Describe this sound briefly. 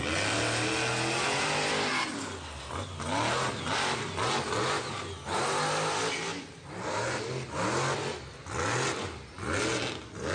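Monster truck engine revving hard, its pitch climbing and falling over and over as the throttle is opened and briefly lifted during a freestyle run on dirt.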